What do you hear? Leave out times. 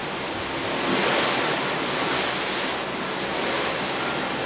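Waves breaking off the bow of a large cruise ship under way.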